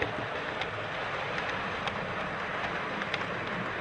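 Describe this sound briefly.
Model Glacier Express train rolling along the track: a steady rumble of the small wheels on the rails with a low hum underneath, broken by scattered sharp clicks as the wheels cross rail joints.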